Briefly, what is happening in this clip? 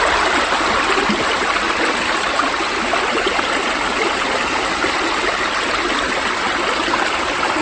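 A river or stream running, a steady rush of water with a lot of splashing hiss.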